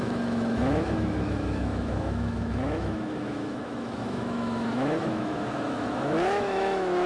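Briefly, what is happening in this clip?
Sports car engine revving up and down over and over as the car spins, with tyres squealing and skidding.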